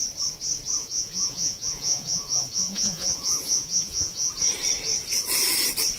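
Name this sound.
insect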